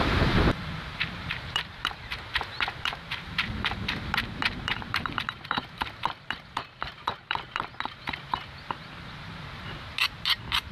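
Stone pestle pounding wet chilli paste in a stone mortar: a run of sharp knocks, about four a second, a short pause, then a quicker run near the end. It opens with a steady rushing noise that cuts off after about a second.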